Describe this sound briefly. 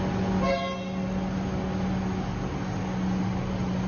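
Melbourne suburban electric train pulling out of an underground station platform, a steady low hum and rumble as the cars move off.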